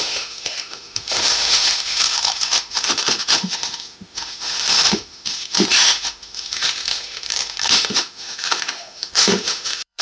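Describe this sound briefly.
Plastic cling film crinkling as it is pulled from the roll, stretched over a glass bowl and pressed around the rim: irregular crackling with a few sharper snaps.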